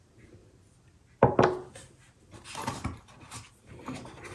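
Small parts and packaging handled on a wooden tabletop: one sharp knock about one and a half seconds in, then a few soft clicks and rubbing sounds.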